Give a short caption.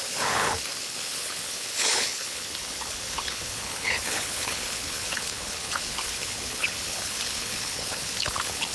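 Hanwoo beef slices sizzling on a hot grill grate: a steady hiss with scattered small crackling pops of spitting fat.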